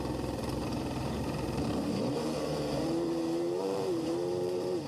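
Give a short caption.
2014 Polaris RZR 570 side-by-side's single-cylinder engine running as it drives a rough lane, heard from inside the cab.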